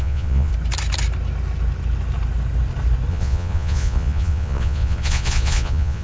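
Car engine running steadily with a low rumble, with a few short clicks about a second in and again about five seconds in.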